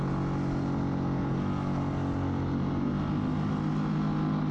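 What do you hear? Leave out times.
Single-cylinder Mercury 6 hp four-stroke outboard running steadily at low, break-in throttle, pushing an inflatable catamaran through chop.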